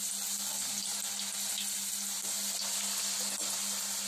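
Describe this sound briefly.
Potato strips frying in hot oil in a steel kadhai: a steady sizzling hiss with scattered crackling pops, the first light fry of homemade French fries. A steady low hum runs underneath.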